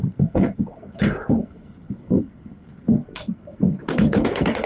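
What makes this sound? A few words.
tape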